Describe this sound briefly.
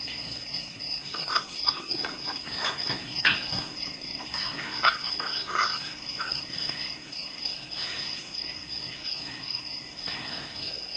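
An insect chirps steadily in rapid, even pulses, like a cricket. Over it, a cat eats from a glass bowl.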